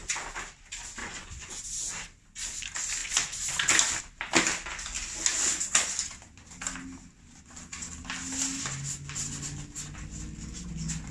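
Paper and packaging rustling and crinkling in irregular bursts as a large poster and boxed items are handled.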